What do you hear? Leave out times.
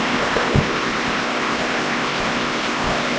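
Shallow creek water rushing steadily over low shale ledges.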